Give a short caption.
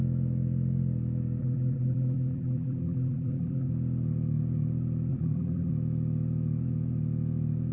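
2023 Yamaha XSR900's three-cylinder engine idling steadily through a Spark aftermarket exhaust, freshly started.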